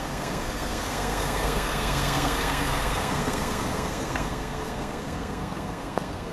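A motor vehicle passing on a street, a low engine rumble with road noise that swells about one and a half to two and a half seconds in and then eases off.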